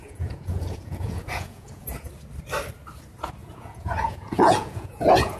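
Dogs at play, with quieter rustling and thuds, then a dog barks twice loudly, close together, near the end.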